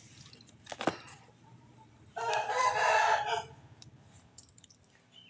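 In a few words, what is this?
rooster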